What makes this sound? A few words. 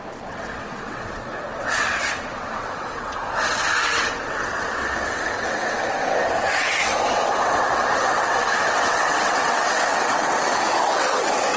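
skateboard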